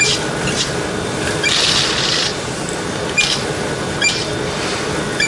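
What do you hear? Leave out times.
A laparoscopic suction cannula sucking fluid and air from the operative field, giving many short, irregular high squeaks and clicks over a faint steady hum of operating-room equipment.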